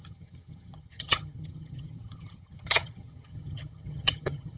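Stiff pages and lift-up flaps of a cardboard pull-and-lift picture book being handled, giving a few short taps and rustles, over a steady low hum.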